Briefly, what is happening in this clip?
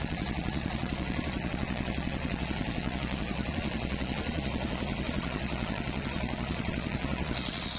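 Homemade engine-driven circular sawmill running: first the engine's steady hum with the blade spinning free.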